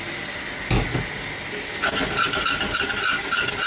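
A butter-and-flour roux sizzling faintly in a saucepan, a single thump about a second in, then from about two seconds in a wire whisk beating rapidly against the pan as milk is whisked into the roux for a white sauce.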